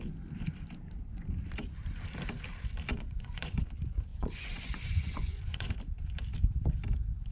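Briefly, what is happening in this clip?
Spinning or casting reel being cranked to bring in a hooked striped bass, its gears ticking steadily over a constant low rumble.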